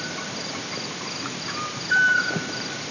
SBG, Mas Reig - Noche
Un paisaje sonoro nocturno de gran riqueza y densidad en Mas Reig, con la presencia de autillos y algún otro ave, anfibios en la balsa y sonidos distantes procedentes desde los campos colindantes, sobre el fondo continuo producido por los insectos en esta época del año.